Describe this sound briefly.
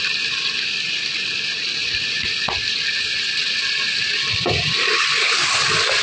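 Chicken pieces sizzling in ghee in a clay cooking pot, with a wooden spoon knocking and scraping against the pot as the chicken is stirred.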